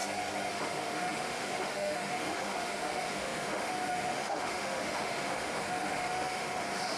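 Washing machine running: a steady motor hum with a few light clicks and knocks, the loudest about halfway through.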